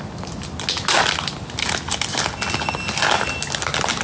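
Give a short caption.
Wrapper of a Topps baseball card pack being torn open and pulled apart by hand: irregular crinkles and rips.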